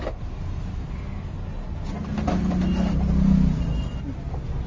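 Steady low rumble of vehicle traffic, with a louder vehicle hum swelling and fading between about one and a half and three and a half seconds in. A sharp click comes right at the start.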